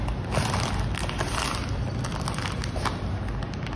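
Tissue paper wrapping rustling and crinkling under hands, with light scattered crackles and soft handling noises from the cardboard box.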